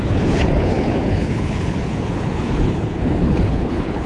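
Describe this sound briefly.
Ocean surf breaking and washing over rocks, a steady rush, with wind buffeting the microphone.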